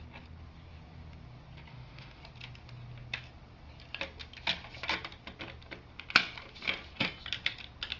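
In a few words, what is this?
LEGO bricks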